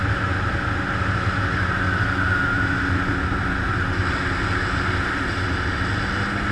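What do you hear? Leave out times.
Yamaha jet ski's engine running steadily at cruising speed, with water rushing past the hull.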